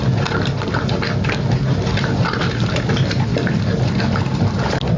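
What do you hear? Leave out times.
A long wooden stick stirring a thick, steaming flour mixture in an aluminium pot, with frequent small knocks and scrapes of the stick against the pot over a steady low rumble.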